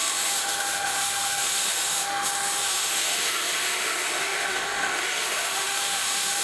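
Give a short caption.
A bowl gouge cutting a spinning bocote blank on a wood lathe: a steady scraping hiss of wood being shaved as the front of a small pendant is shaped into a gentle curve, with a steady whine running under it.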